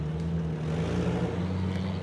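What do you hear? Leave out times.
Jeep Cherokee engines revving up and easing off as they climb a dirt trail, the pitch rising and falling several times.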